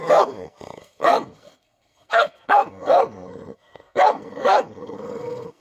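Large white dog barking hard, about nine loud barks in irregular clusters of two or three, with low growling held between some of the barks.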